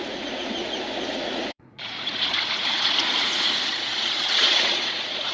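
Shallow Caribbean sea water washing over the sand at the water's edge: a hissing, fizzing wash of a small wave that swells to a peak and eases off. Before it, a lower steady outdoor noise cuts off abruptly about one and a half seconds in.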